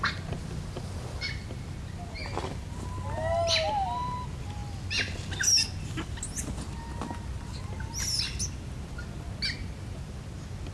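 Rhesus macaques calling: scattered short, high squeaks and chirps, with a short run of rising-and-falling coos about three seconds in.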